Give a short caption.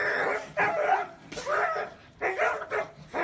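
A dog barking over and over, about eight barks at an uneven pace, the first and last drawn out longer than the rest.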